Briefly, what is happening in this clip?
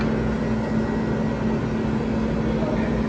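Steady machinery hum and rumble of a pizza shop's kitchen equipment.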